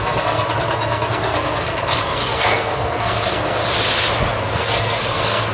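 Steady low hum of a vehicle engine, with short bursts of rustling as sweet potato vines and leaves are pushed aside by hand, the loudest rustle about three and a half seconds in.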